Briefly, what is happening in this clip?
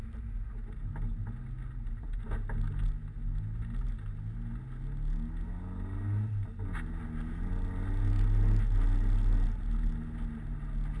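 Nissan 200SX engine revving as the car is driven on snow.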